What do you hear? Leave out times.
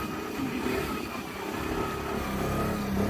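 Motorcycle engine running under load up a steep lane, its pitch rising and falling with the throttle.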